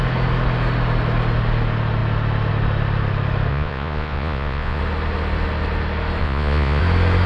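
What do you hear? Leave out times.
Honda Click i scooter's single-cylinder engine running under way, with a steady rush of riding noise.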